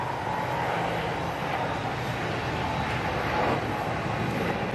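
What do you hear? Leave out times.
Boeing 777-200ER's twin GE90 turbofans going to takeoff thrust.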